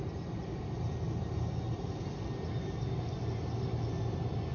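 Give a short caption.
A heavy diesel engine, that of the motor grader, running loud and deep.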